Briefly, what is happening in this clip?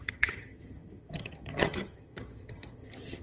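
Loose sheets of paper being picked up and handled on a desk.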